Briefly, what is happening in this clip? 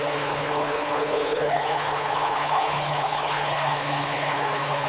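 Countertop blender motor running steadily under load while it churns a thick banana and sunflower-seed batter.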